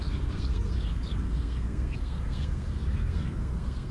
berlin: mergenthalerring - A100 - bauabschnitt 16 / federal motorway 100 - construction section 16: destroyed allotment
sparrows, crows, local trains, steps in the frozen snow and the distant drone of traffic
the motorway will pass through this point
the federal motorway 100 connects now the districts berlin mitte, charlottenburg-wilmersdorf, tempelhof-schöneberg and neukölln. the new section 16 shall link interchange neukölln with treptow and later with friedrichshain (section 17). the widening began in 2013 (originally planned for 2011) and will be finished in 2017.
sonic exploration of areas affected by the planned federal motorway a100, berlin.
january 2014